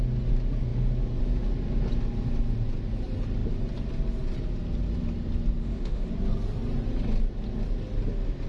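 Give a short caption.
Car driving uphill, heard from inside the cabin: a heavy, steady rumble of engine and road noise, the engine note rising and falling a little.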